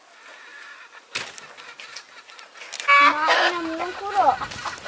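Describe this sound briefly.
Chickens clucking and calling, with a rooster crowing.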